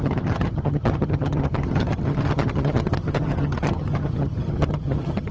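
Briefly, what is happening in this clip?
Motorcycle riding at road speed, heard through a bike-mounted action camera: steady, loud wind buffeting on the microphone over the engine running.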